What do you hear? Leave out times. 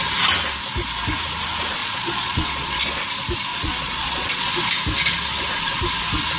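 Oil sizzling steadily in a pan as onion and garlic-ginger paste fry, with a few light spoon clinks.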